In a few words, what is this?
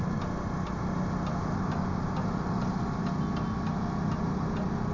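ticking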